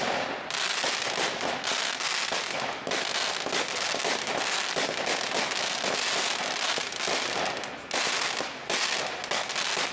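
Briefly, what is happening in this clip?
Maxx Line Celebration Party fireworks going off: a dense, continuous crackle of many rapid small pops and bangs as the gold and red stars burst and break up.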